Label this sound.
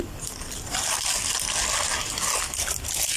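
paper wrapper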